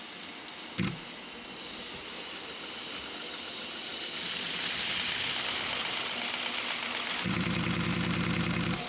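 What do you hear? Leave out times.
Birds chirp faintly.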